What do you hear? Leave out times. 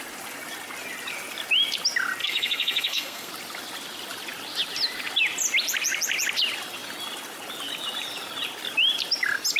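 Common nightingale singing.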